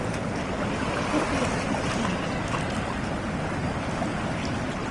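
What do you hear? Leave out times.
White water rushing and churning steadily out of the spillway gates of a hydroelectric dam.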